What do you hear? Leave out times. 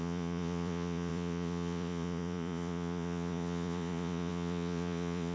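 Riding lawn tractor engine running steadily while the tractor sits bogged down in deep mud, its pitch wavering slightly.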